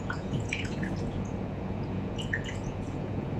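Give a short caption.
Fingers rubbing a dried sandalwood powder face mask off the skin: faint, scattered small crackles and clicks over a low steady hum.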